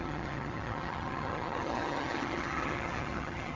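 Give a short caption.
Steady rush of road traffic.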